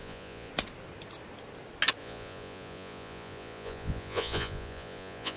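Light metallic clinks and rattles of a small camping kettle and its lid being handled: about half a dozen separate sharp clinks, the loudest about one and a half seconds in, and a quick cluster of rattles near the end.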